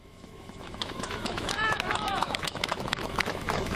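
Crowd applauding, building up over the first second or so and carrying on steadily, with a voice or two calling out from the crowd in the middle.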